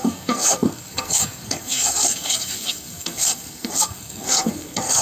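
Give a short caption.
A metal spatula scraping and turning mutton liver pieces in a kadai, in quick repeated strokes over a steady sizzle of hot oil. The liver is at the final dry-fry (bhuna) stage, well browned.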